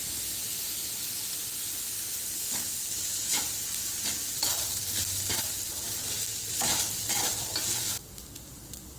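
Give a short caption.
Mustard seeds, curry leaves and spices frying in hot oil in a stainless steel pan, stirred and scraped with a wooden spatula in scattered clicks.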